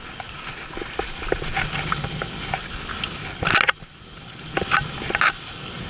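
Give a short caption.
Mountain bike riding fast down rocky dirt singletrack: a steady rush of tyres on loose dirt, broken by repeated sharp knocks and rattles as the bike hits rocks and bumps.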